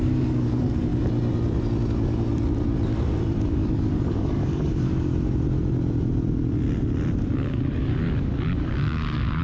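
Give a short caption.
Quad bike engine running under throttle while being ridden.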